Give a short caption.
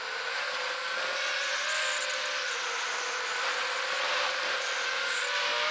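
Racing quadcopter's four Emax RS2205 2300KV brushless motors spinning 5-inch three-blade props.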